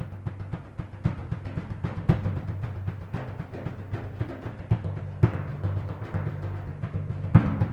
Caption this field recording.
rumble of a few kettledrums that are standing in the ballet practice room in the Grand Theater. (sony d50)